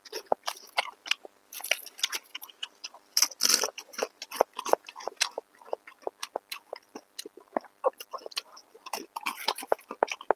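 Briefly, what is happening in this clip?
Close-miked eating.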